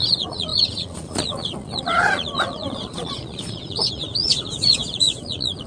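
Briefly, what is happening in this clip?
Chicken chicks peeping continuously: a rapid stream of short, high, arched chirps from several chicks at once.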